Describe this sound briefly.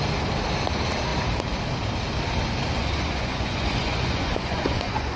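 Steady city street traffic noise, with an electric tram running away along its rails.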